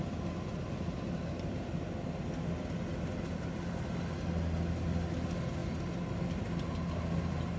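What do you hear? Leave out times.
Kubota DC-105X combine harvester running steadily under load while cutting rice, its diesel engine giving a constant low hum over the clatter of the threshing machinery.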